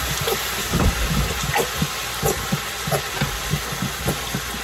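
Plastic squeeze bottle of sauce being shaken and squeezed upside down over a pan, making a run of soft, irregular thumps and squirts, about three a second.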